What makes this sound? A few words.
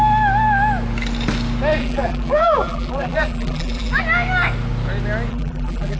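children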